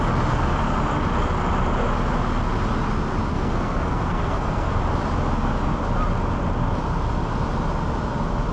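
Steady road traffic noise: a constant low rumble and hiss with no breaks.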